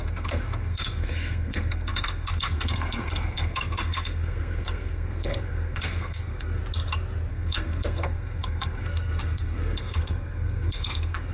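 Steel combination wrench clicking and scraping on a bolt head in short, irregular ticks as it is swung a little at a time and lifted off and refitted, snugging up a bolt by hand.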